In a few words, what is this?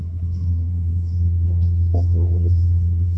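bird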